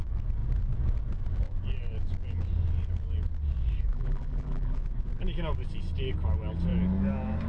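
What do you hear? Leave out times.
VW Polo's engine heard from inside the cabin while being driven on a track.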